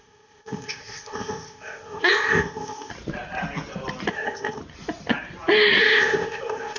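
A dog vocalizing, starting about half a second in: a loud, short bark about two seconds in and a longer, higher call near the end, with smaller sounds between.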